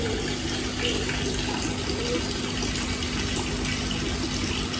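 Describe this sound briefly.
Steady rush of running water into a koi pond, with a steady low hum beneath it.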